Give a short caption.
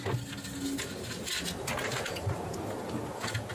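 Small clicks and rustles of wires and plastic connectors being handled on a welding machine's potentiometer and LED wiring.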